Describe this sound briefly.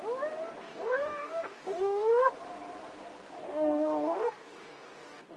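Spotted hyena calling.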